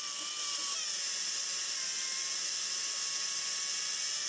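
Makita cordless drill running at high speed, a 1/16-inch bit boring a small hole into a block of scrap wood. It makes a steady high whine whose pitch sags a little about a second in as the bit loads, then it cuts off sharply just before the end.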